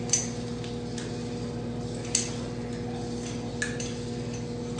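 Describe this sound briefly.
A steady low electrical hum.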